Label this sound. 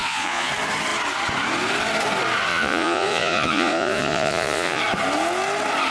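car engine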